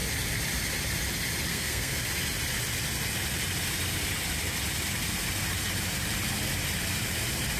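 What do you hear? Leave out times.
Steady outdoor background noise.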